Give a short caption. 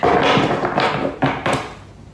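Spilled tarot cards being gathered up and handled.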